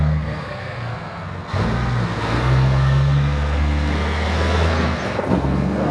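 Semi truck's diesel engine pulling away under load and driving past. The engine note drops about one and a half seconds in, then picks up again and runs steadily.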